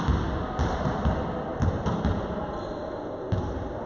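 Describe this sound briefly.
A volleyball bounced repeatedly on a wooden gym floor.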